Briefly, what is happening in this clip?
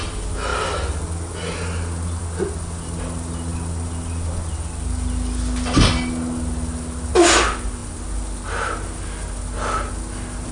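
A weightlifter's forceful exhalations while lifting a barbell.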